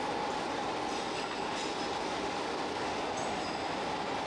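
Steady mechanical drone of factory machinery running, with a few faint light metallic clicks.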